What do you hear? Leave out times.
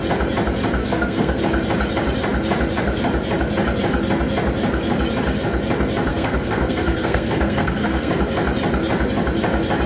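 Steady hiss of a running forge.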